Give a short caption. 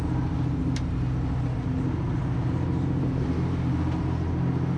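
Fishing boat's engine running with a steady low drone.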